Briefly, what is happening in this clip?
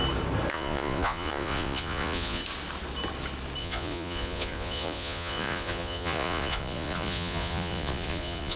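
Eggs and batter frying on a hot flat-top griddle.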